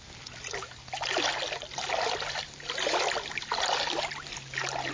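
Shallow surf water sloshing and swishing in repeated surges, about one a second.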